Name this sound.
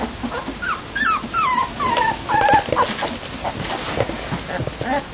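puppy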